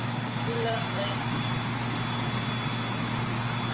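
Steady hum of a stationary Tide light rail car's onboard equipment, with a thin high whine held over it.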